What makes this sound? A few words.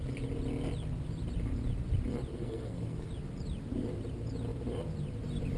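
dirt bike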